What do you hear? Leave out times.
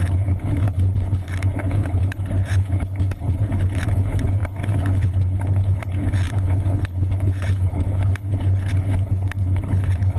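A steady low rumble of road vibration and wind, picked up by a seat-post-mounted camera on a moving bicycle, with a few brief knocks from bumps in the pavement.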